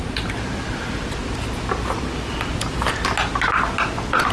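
Small clicks and crackles of a plastic tissue-culture plant cup being handled and opened, starting about two seconds in and growing busier toward the end.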